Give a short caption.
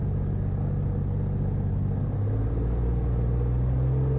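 Rotax 582 two-stroke engine of an X-Air 582 microlight running at low power while taxiing, heard from the open cockpit, its pitch stepping up and down with small throttle changes.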